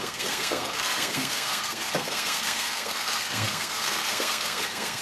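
A dense, steady barrage of many press camera shutters clicking rapidly during a handshake photo call, with faint murmuring underneath.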